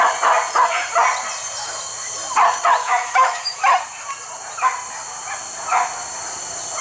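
Hunting dogs on the chase after a wild boar, barking and yelping in quick runs of calls near the start and again about three seconds in, then a few single calls.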